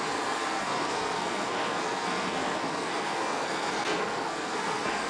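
SUNTON SE220 amphibious excavator running, its engine under load and its pontoon tracks clanking as it climbs onto a lowboy trailer; a single sharp knock about four seconds in.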